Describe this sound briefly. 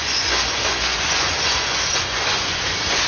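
Covered hopper cars of a freight train rolling steadily past, a loud continuous rumble of steel wheels on rail with a rapid run of clacks as the wheels cross rail joints.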